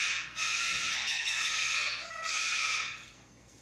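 Slender-billed corella screeching close to the microphone: three long, harsh calls in a row with short breaks between them, stopping about three seconds in.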